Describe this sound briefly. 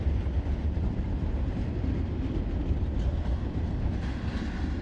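Freight train wagons rolling past at speed: boxcars, tank containers and container flats, their wheels rumbling steadily and clattering over the rail joints.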